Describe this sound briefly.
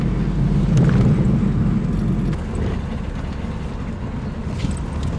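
1951 Lanchester LD10's four-cylinder engine running, with road noise, heard from inside the car on the move.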